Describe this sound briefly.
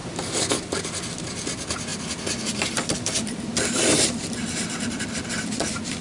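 A pen scratching across paper as words are written by hand in cursive: an irregular run of short scratchy strokes.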